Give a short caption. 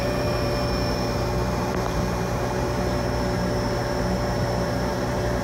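Steady low electrical hum with a few faint steady tones above it, from the reef aquarium's running equipment.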